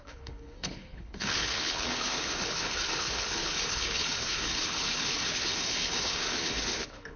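A power tool runs steadily for about five and a half seconds, starting about a second in and cutting off sharply near the end. It makes a loud, even, hissing whir, consistent with running down or tightening a bolt.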